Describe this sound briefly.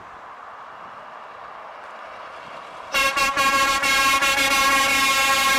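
Truck air horns.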